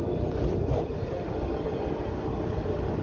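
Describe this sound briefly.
Harbor Breeze Builders Best ceiling fan running at speed: a steady whir of motor and blades with a low rumble and a faint hum.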